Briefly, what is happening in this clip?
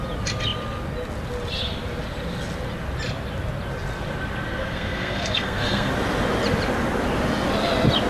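Morning ambience: scattered bird chirps and coos over a steady background hiss.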